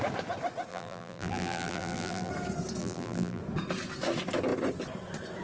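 Farmyard birds: a quick flurry of wing flaps as a pigeon takes off at the start, then chickens clucking with other birds calling.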